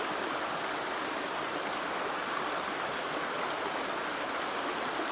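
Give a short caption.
Gentle stream of water flowing steadily: an even, unbroken rushing and babbling.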